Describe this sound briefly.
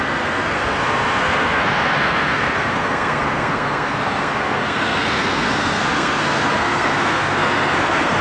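Steady rushing rail and traffic noise.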